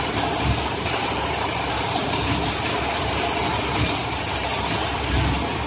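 Willys drag car's racing engine running at a steady, loud idle with an uneven low beat.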